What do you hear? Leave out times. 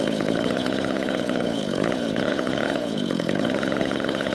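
McCulloch MC92 single-cylinder two-stroke go-kart engine running, its throttle blipped so the pitch rises and falls again and again.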